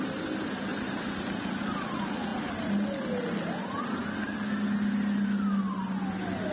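Road traffic and engine noise with a wailing siren, its pitch rising and falling slowly and evenly, about once every four seconds.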